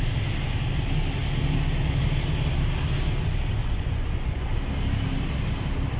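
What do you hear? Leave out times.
A truck's engine and road noise heard from inside the cab while driving.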